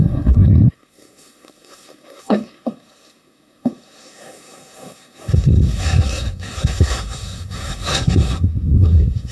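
Rubbing and handling noise close to the microphone, with a few light knocks of a cast-iron melting ladle against a wooden box lid in the quiet middle stretch.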